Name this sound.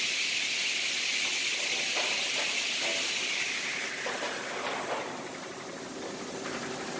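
component saw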